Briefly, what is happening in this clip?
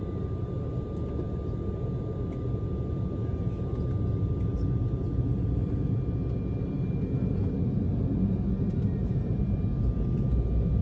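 The Embraer E190's twin GE CF34-10E turbofans heard from inside the rear cabin while the jet taxis.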